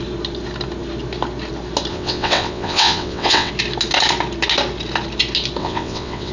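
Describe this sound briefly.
A Pembroke Welsh Corgi chewing a dried buffalo trachea, its teeth cracking and crunching the hard, ridged cartilage in irregular bursts of sharp crunches.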